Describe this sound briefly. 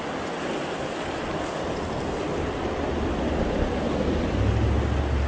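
Steady rush of the South Platte's flowing current.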